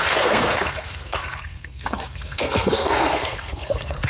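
Muddy water splashing and sloshing as a person wading waist-deep drives a pole-mounted metal fishing frame through it. There are two surges of splashing, one at the start and another about two and a half seconds in, with lighter lapping between them.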